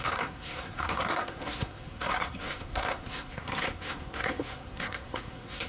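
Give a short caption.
Scissors cutting paper: a string of faint, irregular snips.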